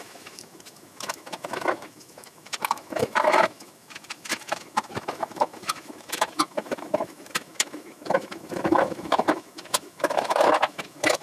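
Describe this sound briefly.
Hands fitting a motherboard into an HP ProLiant ML330 G6 server's sheet-metal case: scattered light clicks, taps and scrapes of metal and plastic parts in irregular clusters.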